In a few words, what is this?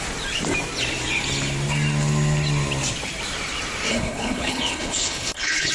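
cow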